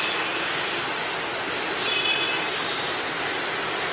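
Steady city street traffic noise from passing motorbikes and cars, with a brief faint high ring about two seconds in.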